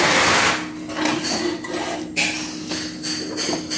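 Hands rethreading the upper thread of a CNY E960 embroidery machine after the thread broke: a brief rustling rush at the start, then small rubs and clicks of handling over a steady faint hum.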